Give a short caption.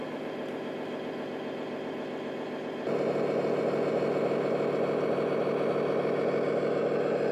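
Simulated diesel engine sound from the sound module of an RC Mercedes SK 2644 six-wheel tipper truck, running and revving as the truck drives through sand.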